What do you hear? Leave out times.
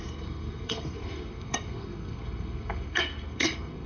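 Metal cutlery clinking and scraping against a plate while eating, about a dozen short sharp clinks at irregular intervals, over a steady low background hum.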